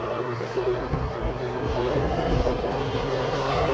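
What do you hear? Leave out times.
Airliner jet engines running.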